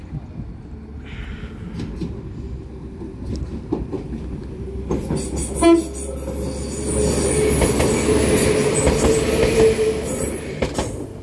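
A diesel multiple-unit passenger train sounds one short horn blast about five and a half seconds in, then passes close by at speed, its engines and wheels running loud for about four seconds before dropping away.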